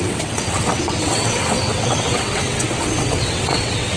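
Hands tossing and turning cut rose apple pieces in a stainless-steel bowl: soft patter and scattered light clicks of wet fruit against the metal, with one sharper click near the end. A faint steady high hiss runs underneath.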